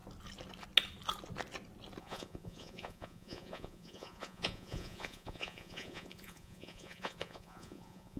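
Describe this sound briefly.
Chewing wine gums, a firm gummy candy: quiet, irregular mouth clicks throughout.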